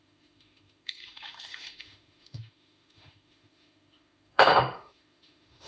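Hand rubbing and squeezing damp wheat flour into a crumbly dough in a stainless steel bowl: short gritty, wet squelching sounds, with a much louder sudden sound a little after four seconds in.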